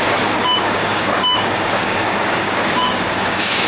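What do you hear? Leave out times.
Scania L113CRL bus's Scania DSC11 diesel engine and road noise heard from the front of the cabin while driving, a steady rumble.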